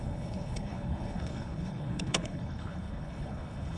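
Wind rumbling steadily on the microphone, with a single sharp click about halfway through.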